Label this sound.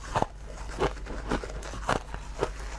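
crushed ice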